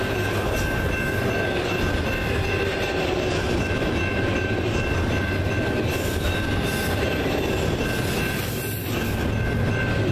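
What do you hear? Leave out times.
Double-stack intermodal well cars rolling past on a curve, with a continuous rumble of wheels on rail and a steady, high-pitched wheel flange squeal.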